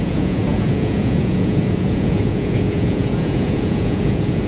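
Steady engine and airflow noise inside the cabin of an Airbus A320 descending on approach, with a faint steady hum running under it.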